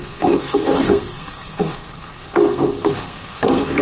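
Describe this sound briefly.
Spatula stirring and scraping a capsicum, potato and pea stir-fry in a kadai, with irregular knocks against the pan over a steady light sizzle.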